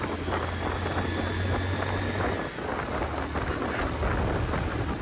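Bajaj Pulsar 150 single-cylinder motorcycle engine running while riding, with wind buffeting the microphone.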